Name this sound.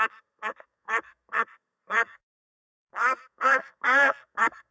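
duck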